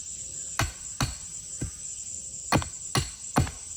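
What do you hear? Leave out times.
Hatchet blows on wood.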